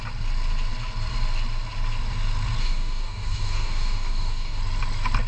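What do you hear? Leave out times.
Case IH 1455 XL tractor's turbocharged diesel engine through a straight-pipe exhaust, running steadily under throttle while driving.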